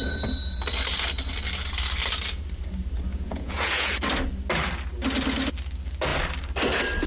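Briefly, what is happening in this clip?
Sudden metallic clinking and crashing hits over a steady low hum.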